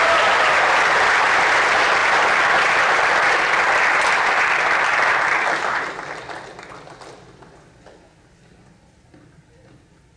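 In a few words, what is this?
applause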